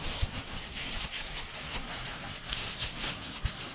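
Hands being wiped in a cloth shop rag: soft, irregular rubbing and rustling of the fabric, over a low steady electrical hum.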